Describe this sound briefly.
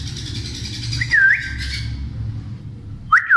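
Sun conure calling.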